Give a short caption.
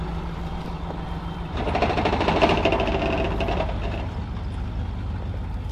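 Ford tow truck's engine running steadily at idle.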